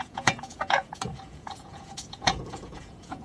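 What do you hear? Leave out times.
Screwdriver working screws out of the metal casing of a Minarelli V1 50cc two-stroke engine: irregular metallic clicks and clinks of the tool tip on the screw heads and alloy.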